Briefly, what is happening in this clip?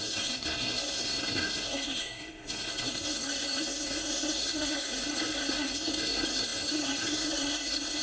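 Gural cheese slicer's spinning blade being ground by its sharpening stones.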